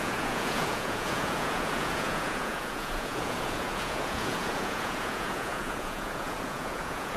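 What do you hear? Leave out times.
Rushing water.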